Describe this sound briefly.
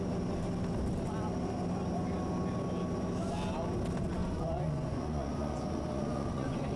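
Cabin sound of a 2003 New Flyer DE40LF diesel-electric hybrid bus (Cummins ISB six-cylinder diesel with Allison EP40 hybrid drive) running at road speed: a steady drivetrain hum over road and tyre noise.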